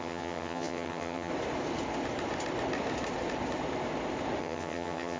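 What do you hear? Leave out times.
Steady rumble of a bus driving on a wet highway, heard from inside the cabin: engine and tyre noise on the wet road, with scattered light ticks.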